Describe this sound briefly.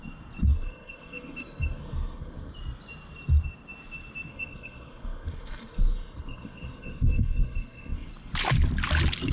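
Birds calling around a kayak on the water: repeated thin whistled notes and high chirps, over irregular low thumps and rumbles from the kayak and its gear.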